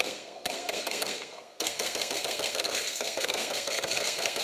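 Rapid, dense crackle of airsoft gunfire, many shots overlapping, with a short lull about one and a half seconds in before it picks up again.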